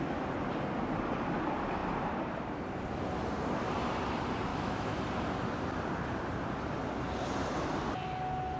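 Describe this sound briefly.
Steady noise of heavy construction machinery running.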